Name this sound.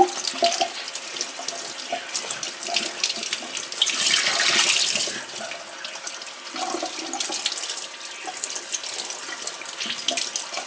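running water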